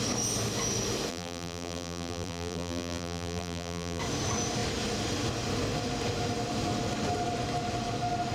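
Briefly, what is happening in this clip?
Diesel train running along the rails, its wheels squealing in thin, high tones now and then.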